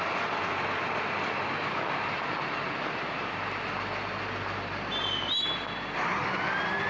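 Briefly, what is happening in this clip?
City street traffic on a snowy, slushy road: a steady hiss of tyres through slush.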